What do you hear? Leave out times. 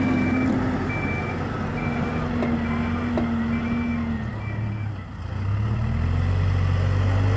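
Hidromek 102S backhoe loader's diesel engine working under load, its pitch rising and falling as it pushes snow.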